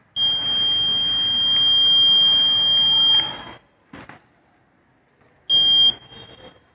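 Buzzer of a homemade IR-sensor door alarm sounding a high, steady tone: the intruder alarm going off. One long tone of about three seconds comes first, then two shorter beeps near the end.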